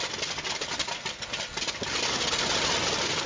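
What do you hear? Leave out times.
Pratt & Whitney R-4360 Wasp Major 28-cylinder radial aircraft engine running on a test stand, its propeller turning.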